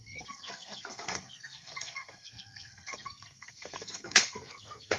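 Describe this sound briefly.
A flock of Indonesian village chickens (ayam kampung) clucking and calling as they forage and peck. Many short, high calls overlap.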